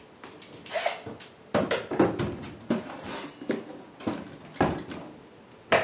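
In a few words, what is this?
cordless screwdriver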